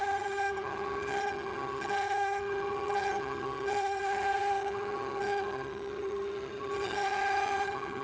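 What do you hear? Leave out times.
A CNC router's spindle whines at a steady pitch while its bit carves letters into a wood board.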